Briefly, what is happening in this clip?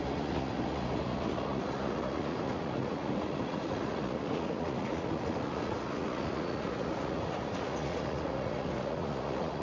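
Freight cars rolling past on curved track: a steady rumble of steel wheels on rail, with a few thin, high wheel squeals from the curve now and then. The loudness dips briefly late on before the rumble picks up again.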